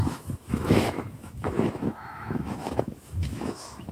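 Footsteps in snow: a run of uneven, fairly quiet crunches as someone walks through it.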